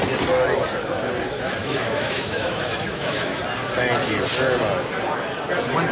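Indistinct voices of people talking in a busy indoor hall, with a few short clicks and rustles about half a second and four and a half seconds in.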